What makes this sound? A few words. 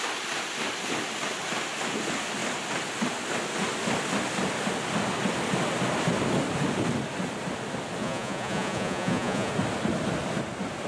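paddle wheel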